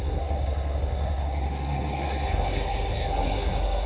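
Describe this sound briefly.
Fishing party boat's engines running under way: a steady low drone, with rushing water and wind over it.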